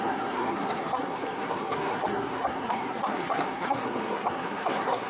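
Backyard hens clucking: a scatter of short, separate clucks starting about a second in, over a steady background hiss.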